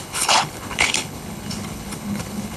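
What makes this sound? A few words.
trading cards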